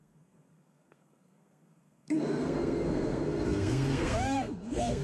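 FPV quadcopter's brushless motors and propellers starting abruptly about two seconds in with a steady whine, then whining up and down in pitch again and again as the throttle is worked.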